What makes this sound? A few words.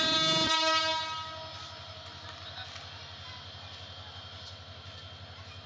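train horn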